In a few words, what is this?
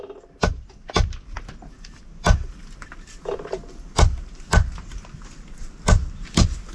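knife chopping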